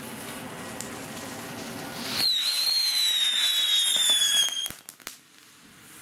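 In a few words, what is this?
firework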